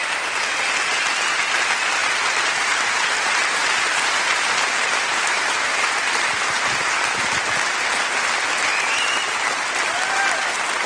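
Large theatre audience applauding steadily, with a few brief calls from the crowd standing out in the second half.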